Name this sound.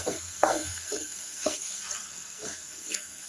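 spatula stirring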